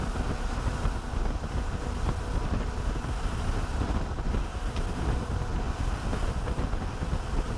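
Bayliner 3055 cruiser running at speed: a steady, loud rush of wind buffeting the microphone over the engine drone and water noise.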